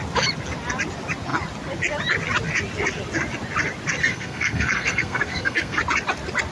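Mallard ducks quacking: many short, quick calls overlapping throughout.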